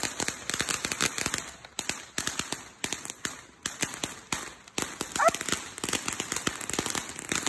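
Ground fountain firework crackling with rapid, irregular pops, several a second. About five seconds in, the puppy gives one short whine.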